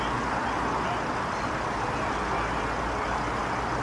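Steady vehicle and street noise: an even rush with a low rumble underneath, unchanging throughout.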